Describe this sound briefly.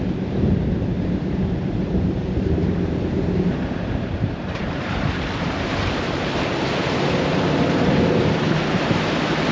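A four-wheel drive running across wet beach sand.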